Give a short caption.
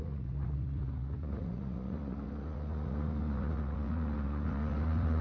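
SRK 400 motorcycle's engine and exhaust running under way.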